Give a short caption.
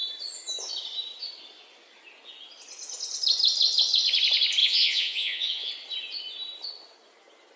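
A songbird singing.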